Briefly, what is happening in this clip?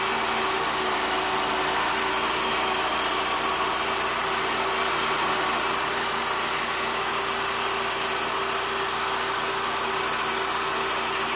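BCS walk-behind tractor's engine running steadily at working speed, driving a Zanon 40-inch finish mower through grass.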